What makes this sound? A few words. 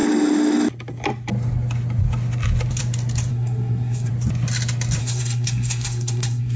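food processor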